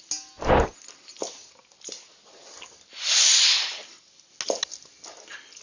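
Knife cutting cooked pork knuckle on a plastic cutting board: scattered knocks and clicks of the blade and meat on the board, the loudest a dull thump about half a second in, with a short soft hiss about halfway.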